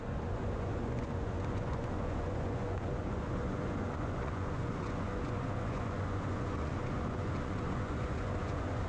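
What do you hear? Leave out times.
A 2017 Bullet 20XDC bass boat's 300XS outboard running at steady high speed, holding one even pitch, with the rush of the hull on the water.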